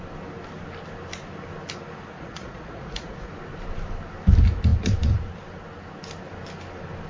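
Light, scattered clicks of small plastic and metal parts and tools being handled while a Mitchell 302 spinning reel is put back together, with a dull low bump of handling about halfway that is the loudest sound.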